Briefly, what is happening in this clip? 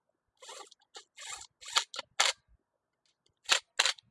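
Hand-tool and parts handling on a portable generator's alternator end: a few short rattles and sharp clicks.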